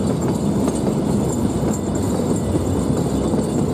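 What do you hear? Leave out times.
Puffing Billy narrow-gauge steam train under way: a steady rumble and clatter of the wooden carriages running over the rails.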